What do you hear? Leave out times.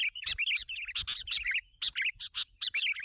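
Sooty-headed bulbul (kutilang) calling.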